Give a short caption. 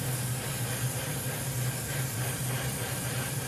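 Oxy-acetylene gas-welding torch flame hissing steadily as it melts filler rod into a steel pipe joint, with a steady low hum underneath.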